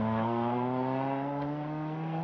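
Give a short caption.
Rally car engine taking a tight bend.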